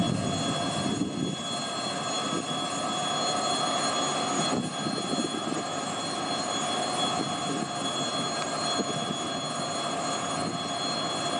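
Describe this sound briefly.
2M62 twin-section diesel locomotive running as it rolls slowly past, its two-stroke 14D40 diesel engines sounding steadily with a steady high whine over them. It grows gradually louder as the locomotive comes near.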